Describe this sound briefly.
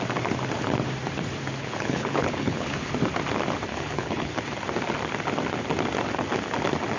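Steady rain falling on a wet paved lane and the roadside plants: an even hiss dotted with many small drop ticks.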